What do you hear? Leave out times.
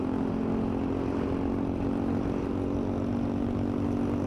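Motorcycle engine running while riding in traffic, over road and wind noise.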